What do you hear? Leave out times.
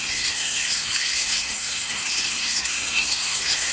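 A large flock of common starlings chattering on the ground, a dense, continuous high-pitched mix of many birds calling at once.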